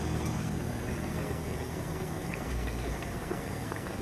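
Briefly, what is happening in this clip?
Thick red stew sauce of dakdoritang simmering in a nonstick frying pan: a steady bubbling with small scattered pops.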